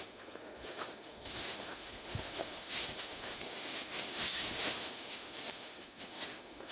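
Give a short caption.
A steady high insect chorus under footsteps crunching through leaf litter and brushing past ferns and undergrowth.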